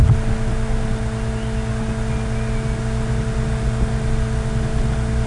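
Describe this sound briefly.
Steady electrical hum with several fixed pitches, over a low background hiss.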